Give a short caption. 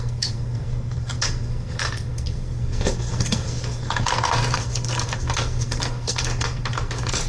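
Scattered light clicks and taps at irregular intervals.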